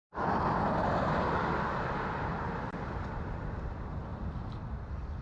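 Road traffic: a car going by, its noise coming in suddenly about half a second in, loudest just after and slowly fading away, with wind buffeting the microphone.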